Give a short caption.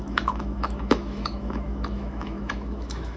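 Close-miked ASMR sounds of handling and eating Valentine's sweets: scattered crackles, taps and crunches.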